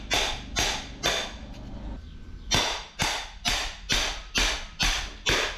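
Hammer striking a ceiling fan motor, about two sharp metallic blows a second: five, a short pause, then about eight more. The hammering is trying to drive out a stuck part that won't come out.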